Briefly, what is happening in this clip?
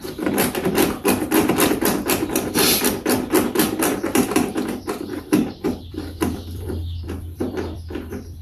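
Hand ratchet wrench clicking in quick runs as a socket turns a bolt.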